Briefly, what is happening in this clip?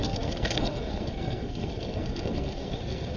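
Mountain bike riding down a loose, rocky trail: tyres rolling and crunching over gravel and stones.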